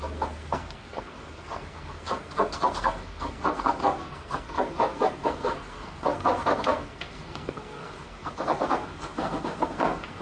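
Graphite pencil scratching on drawing paper in quick runs of short sketching strokes, several bursts a second or so apart.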